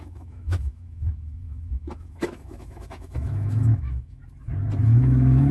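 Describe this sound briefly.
Hand screwdriver driving small screws into the top seal strip on a window air conditioner: scattered light clicks and taps of the tool and screws over a low steady hum.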